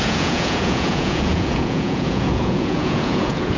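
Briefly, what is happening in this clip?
Ocean surf breaking and washing over a rocky beach, with wind buffeting the microphone.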